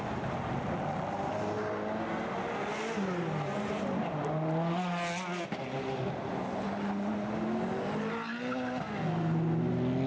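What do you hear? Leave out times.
Ferrari sports cars driving past one after another in slow traffic, their engines revving up and falling back without a break.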